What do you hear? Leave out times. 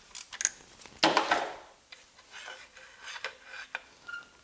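Scattered light metallic clicks and taps of a hand tool working on a coolant hose clamp.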